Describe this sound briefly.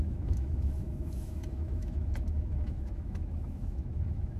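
Steady low rumble, with a faint steady hum above it and no distinct events.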